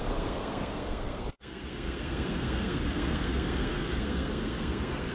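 Steady rush of a rocky mountain creek flowing through rapids. The sound drops out for an instant about a second in, then the water noise carries on.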